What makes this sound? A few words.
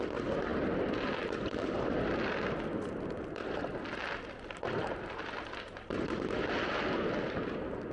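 fireworks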